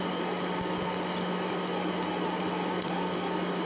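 A 3D-printed nylon test piece being bent in pliers: faint creaking ticks and one short sharp click about three seconds in as its printed layers delaminate without the part breaking, over a steady low hum.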